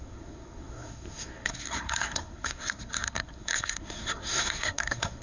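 Handling noise: an irregular run of sharp clicks, taps and short rustling scrapes as small objects are picked up and moved about close to the microphone, starting about one and a half seconds in.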